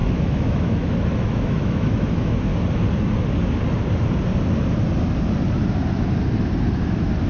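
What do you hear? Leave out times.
Waterfall pouring over a rock ledge into a pool below: a loud, steady rush of water.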